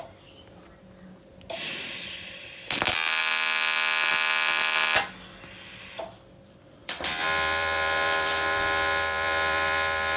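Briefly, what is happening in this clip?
TIG welding arc on an aluminium boat hull buzzing in three bursts.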